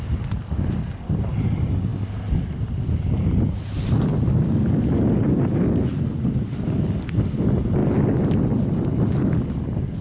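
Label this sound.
wind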